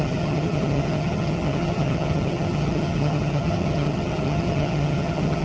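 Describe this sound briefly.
Steady in-cabin noise of a car driving over a snow-covered road: engine and tyre noise as a low rumble with an even hiss above it.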